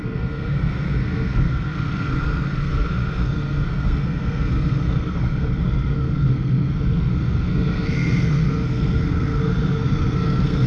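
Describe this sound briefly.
Motorcycle engine running steadily at cruising speed, a constant rumble.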